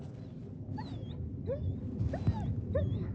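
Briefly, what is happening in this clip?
German Shepherd police dog whining.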